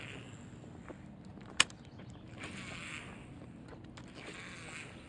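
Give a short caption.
Baitcasting reel being cast.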